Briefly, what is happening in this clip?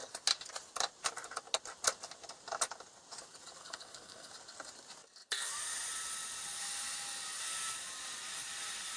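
Workshop work on chipboard panels: taps, clicks and scrapes of handling and marking the pieces.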